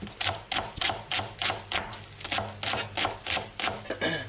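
Kitchen knife chopping vegetables on a cutting board: quick, even strokes, about four or five a second, stopping near the end.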